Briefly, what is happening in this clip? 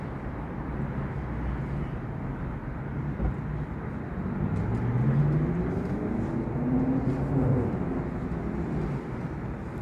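Steady outdoor traffic hum.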